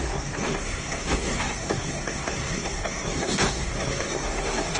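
Scattered light clicks and ticks of small metal parts being handled, the loudest just before the end, over a faint steady low hum.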